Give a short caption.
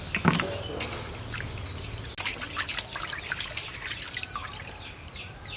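Kitchen scissors snipping prawn shells and legs in scattered sharp clicks, with water dripping from the wet prawns.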